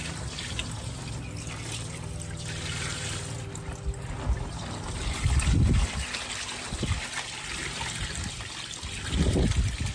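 Evapo-Rust rust remover pouring from a plastic bucket into a plastic-lined box, a steady trickle. Two low thumps come about five and a half and nine and a half seconds in.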